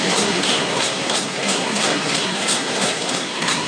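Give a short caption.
Nanjiang HD-200 roll-fed square-bottom paper bag making machine running at production speed.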